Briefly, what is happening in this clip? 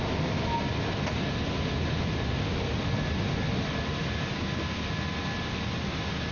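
Steady flight-deck noise of an Airbus A320 climbing after takeoff: a constant rush of airflow and engine noise, with a few thin steady whistling tones over it.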